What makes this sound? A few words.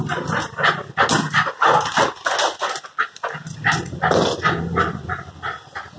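dog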